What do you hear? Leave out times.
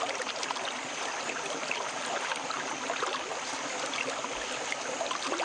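Shallow stream running and babbling over rocks, a steady rushing trickle of water.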